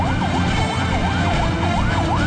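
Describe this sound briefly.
Patrol-boat siren in a rapid yelp.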